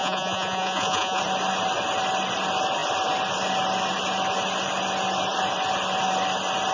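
Heat shrink tunnel machine running, its mesh conveyor belt moving: a steady whir with a constant mid-pitched hum and a lower hum beneath it.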